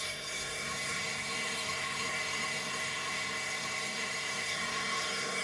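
Dark ambient drone soundtrack: many held tones layered under a harsh, grinding hiss that swells about half a second in.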